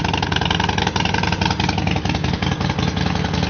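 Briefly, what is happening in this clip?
2015 Harley-Davidson Sportster Forty-Eight with a fuel-injected 1200cc V-twin, fitted with an Arlen Ness 2-into-1 exhaust and Heavy Breather intake.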